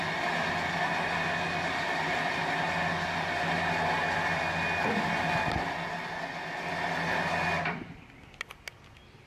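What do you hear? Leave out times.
Motor of a homemade hitch-mounted motorcycle loader running steadily as it hauls a heavy touring motorcycle up the tilting track, with a few knocks from the mechanism.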